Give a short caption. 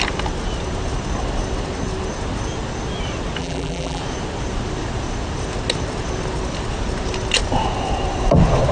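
Sharp clicks and knocks of a caught largemouth bass being handled on a lip-grip tool and hanging scale in a canoe.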